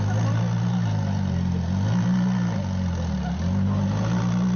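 Ferrari LaFerrari's V12 engine idling, its pitch wavering slightly a couple of times.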